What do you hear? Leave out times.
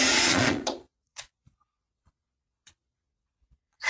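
Cordless drill-driver driving self-tapping screws through a window sash lock into a vinyl sash, running in short bursts.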